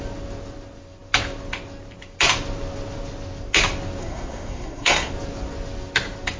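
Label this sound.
computer keyboard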